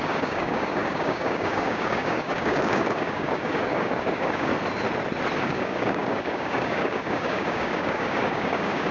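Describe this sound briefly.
Steady wind rush over the microphone of a camera on a moving Sinnis Stealth 125 motorcycle.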